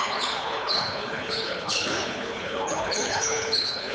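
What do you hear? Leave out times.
Basketball game sounds in a gym: the ball dribbling, sneakers squeaking on the hardwood floor and players calling out.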